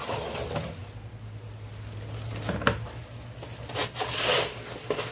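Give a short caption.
Handling noises: a few separate bursts of crinkly rustling and light clicks as crisp baked cookies and their container are moved about.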